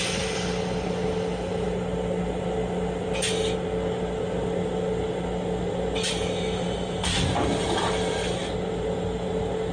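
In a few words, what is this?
toilet flush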